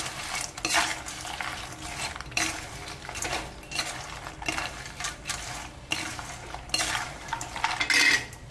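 A perforated steel ladle scrapes and stirs fried maida pieces through sticky sugar syrup in a stainless-steel kadai, in repeated strokes about once a second. The loudest scrape comes near the end. This is the stage where the fried snack is coated in syrup to make sweet kalakala.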